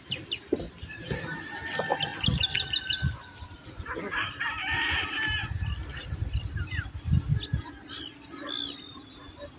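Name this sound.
rooster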